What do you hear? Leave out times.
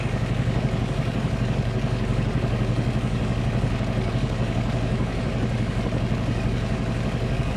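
Small tour boat's engine running steadily at an even speed, a constant low drone with no change throughout.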